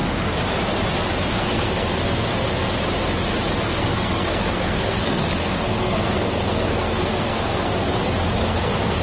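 Supercharged 6.2 L V8 in a 2010 Camaro SS idling steadily, a low even hum under a loud, constant rushing noise.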